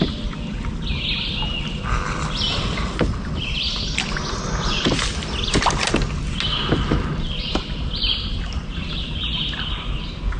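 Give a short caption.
A songbird singing a series of short, repeated phrases over the steady low rush of river water around a kayak.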